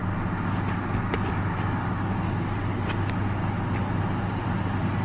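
Steady background noise, a low hum under an even hiss, with a few faint ticks.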